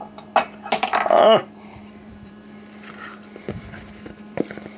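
A wire whisk clattering against a steel saucepan and being set down: a quick run of metallic clicks with a short ringing tone that falls in pitch, about a second in. Later come a few soft knocks and scrapes of a spatula on a plastic mixing bowl as batter is scraped out, over a steady low hum.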